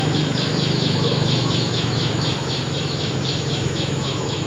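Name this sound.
insect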